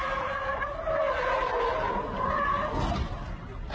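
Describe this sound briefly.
An SUV's tyres squeal loudly and waver in pitch as it skids and slides on pavement, with its engine running underneath.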